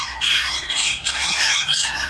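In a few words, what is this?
parakeet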